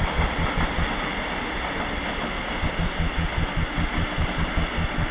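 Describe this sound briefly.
Steady hum and whirr of a standing ÖBB Taurus electric locomotive, with a fast low throbbing underneath.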